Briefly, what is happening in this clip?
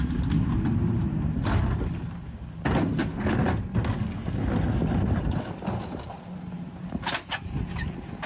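Peterbilt split-body Heil rear-loader garbage truck's diesel engine running.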